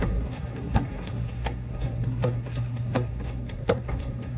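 Light metallic clicking at a steady pace of about four a second from a barrel button-rifling rig while a hand works the press, over a low mechanical hum that fades in the first half second.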